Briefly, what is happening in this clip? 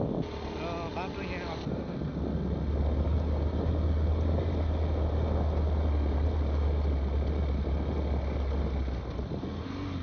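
Motorcycle engine running as a steady low drone, louder at times, with wind on the microphone.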